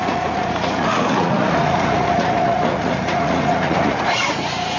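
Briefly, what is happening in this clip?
Hydraulic firewood processor running: engine and hydraulics hum steadily.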